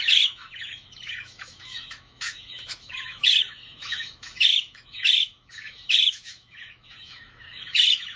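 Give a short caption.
A group of budgerigars chirping and chattering: many short calls overlapping without a break.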